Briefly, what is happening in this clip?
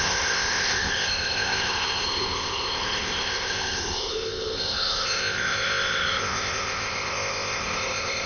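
CNC trim-router spindle running steadily at speed with a high whine, while the machine's stepper motors drive the gantry and add higher tones that rise and fall as it moves.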